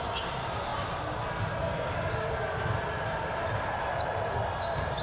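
A ball bouncing and being struck during a game on an indoor court, with short high squeaks and players' voices in the background.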